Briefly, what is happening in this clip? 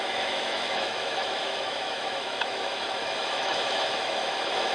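Dirt bike engine running while riding along a gravel track, heard from on the bike, mixed with tyre and wind noise.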